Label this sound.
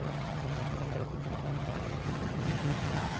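wind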